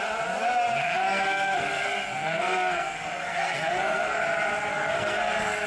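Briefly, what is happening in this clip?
A penned flock of sheep bleating: many overlapping calls almost without pause, sheep calling in anticipation of feed.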